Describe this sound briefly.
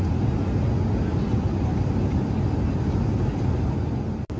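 Steady cabin noise of an Airbus A380-800 in flight: a constant low rush of engines and airflow.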